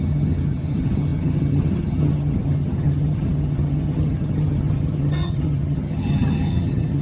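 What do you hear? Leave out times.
DC streetcar running along its track, heard from inside the car: a steady low rumble with a thin high whine.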